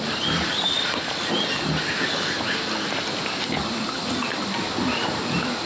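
Dogs and cats eating rice from metal bowls: a steady run of wet chewing and smacking, with small clicks of teeth and muzzles against the bowls.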